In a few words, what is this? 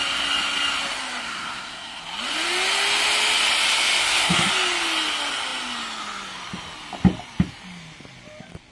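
electric drill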